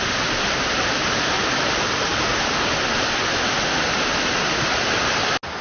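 Steady rushing of water from a waterfall over ten metres high, an even hiss-like rush. It breaks off suddenly near the end, giving way to a quieter hiss.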